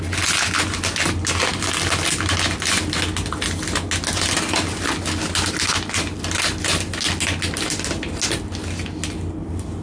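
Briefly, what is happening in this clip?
Foil-lined wrapper of a Hershey's Mint Creme Wafers bar crinkling and tearing as it is peeled open by hand, in a dense run of crackles.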